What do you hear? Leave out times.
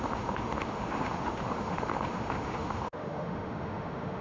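Doenjang jjigae bubbling and popping at a hard boil in an earthenware pot.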